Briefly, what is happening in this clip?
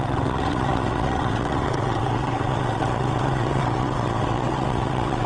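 Royal Enfield Himalayan's single-cylinder engine running steadily while riding.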